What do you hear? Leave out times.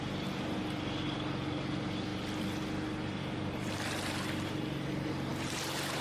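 Amphibious armoured vehicle swimming, its engine a steady drone under the rush of water from its bow wake.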